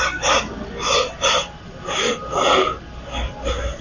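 A weightlifter's faint, quick breaths during a slow set of dumbbell flyes, several short puffs a second between the harder exhales of each rep.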